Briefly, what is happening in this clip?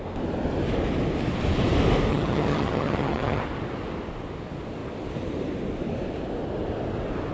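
Rough surf breaking on a beach.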